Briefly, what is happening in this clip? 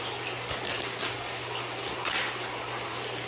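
A deck of oracle cards being shuffled and handled by hand: scattered soft taps and flicks of the cards.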